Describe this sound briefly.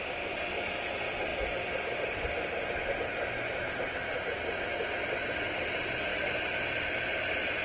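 Muffled underwater noise with a steady mechanical hum, picked up by a camera submerged under harbor docks.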